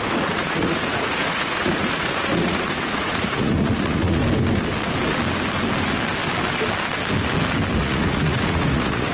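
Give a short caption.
Heavy rain pouring steadily.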